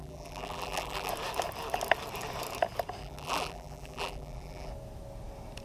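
Round baitcasting reel being cranked while reeling in a hooked fish: faint, irregular clicking and ticking from the reel's gears, with two short soft swishes about three and a half seconds in.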